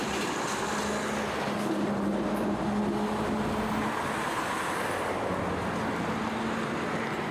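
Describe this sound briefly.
Stuttgart Stadtbahn DT8 light-rail car running past over junction trackwork, its wheels clattering over the points, with a steady low tone at times.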